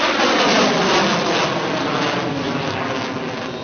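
F-22 Raptor fighter jet in flight, its twin turbofan engines making a steady, broad jet rumble that eases slightly toward the end.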